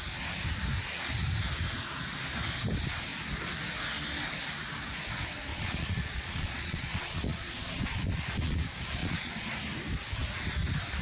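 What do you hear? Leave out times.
Steady hiss of Cav-Grip III aerosol contact adhesive spraying from hose-fed spray wands.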